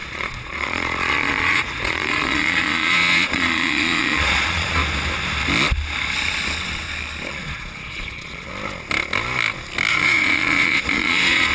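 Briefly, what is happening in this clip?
Dirt bike engine heard from a camera on the rider, revving up through the gears and falling off again and again as the throttle is opened and closed around the track. A few sharp knocks cut through.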